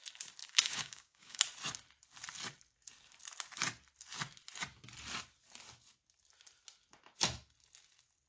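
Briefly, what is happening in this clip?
Hands squishing, folding and poking crunchy slime packed with small beads, giving irregular bursts of crackling and crunching with short pauses between.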